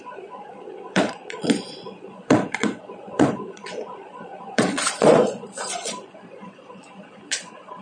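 Fingers and fingernails handling the plastic back cover of a Lumia 535 phone around its camera lens: a string of about ten irregular sharp clicks and knocks. The loudest comes about five seconds in, and the sound thins out to a single click near the end.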